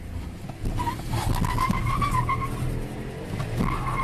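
Car tires squealing through a sharp turn: a wavering squeal from about a second in until nearly three seconds, and again near the end. Under it runs the Ford Ka's small 1.0-litre engine.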